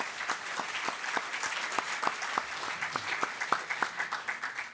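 Audience applauding with many quick claps, dying away just after the end.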